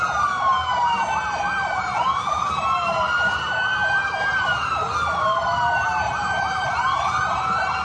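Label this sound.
siren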